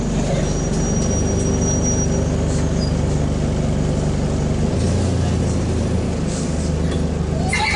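Interior sound of an Alexander Dennis Enviro200 single-deck bus driving along: a steady engine and drivetrain drone, with a faint high whine about half a second in and a short sharper rattle about seven and a half seconds in.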